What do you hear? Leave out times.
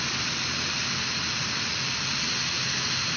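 ATR 72 turboprop airliner noise: a steady, even rush of engine and air noise with a faint thin high whine.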